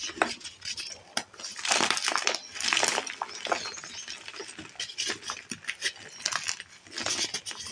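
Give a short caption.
Dyed, reformed gym chalk blocks being crushed and crumbled by hand, with dense irregular crunching and crackling as the chalk snaps and its crumbs fall onto a pile of broken chalk.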